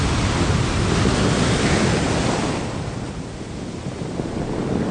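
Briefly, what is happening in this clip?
Small waves washing up onto a sandy beach.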